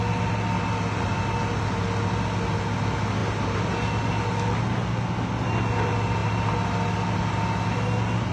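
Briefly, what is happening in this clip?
Tracked excavator's diesel engine running steadily as the machine works, with whining tones that come and go and a few brief knocks.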